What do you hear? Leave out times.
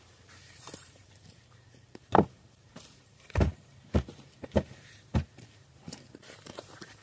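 Rocks being placed by hand into a gate post hole: a series of dull knocks as stone strikes stone, about eight in all.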